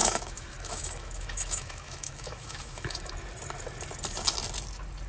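Loose metal jewellery (chains, necklaces and small metal pieces) clinking and jangling as it is handled and sorted. The sound comes as scattered small clicks, a little louder at the very start.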